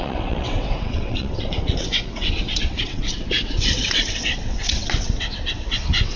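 Shiba Inu panting in quick, short breaths with its tongue out, over a steady low rumble of street noise.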